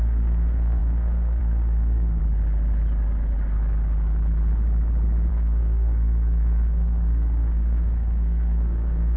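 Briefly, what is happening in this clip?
Zetor 7011 tractor's four-cylinder diesel engine running while driving, heard from inside the cab.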